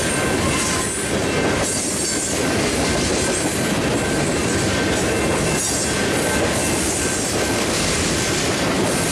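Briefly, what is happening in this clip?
Freight train of covered hopper cars rolling past close by: a steady, loud rumble and rattle of wheels on rail, with irregular knocks and a thin steady high tone running through it.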